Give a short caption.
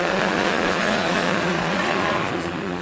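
A BriSCA F2 stock car's engine running low as the car drives off through the pits.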